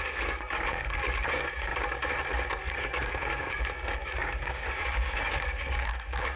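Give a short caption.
Road bike moving over a rough dirt and packed-snow fire road.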